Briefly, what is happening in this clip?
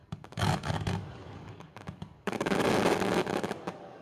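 Aerial fireworks going off.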